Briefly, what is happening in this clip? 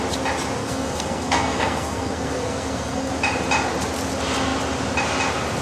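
A mason's steel trowel knocking and scraping on lightweight concrete blocks and mortar while a block is set and levelled.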